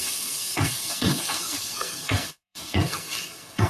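A football being kicked against a wall: sharp, separate thuds of the foot striking the ball and the ball hitting the wall, about six in four seconds, over a faint hiss.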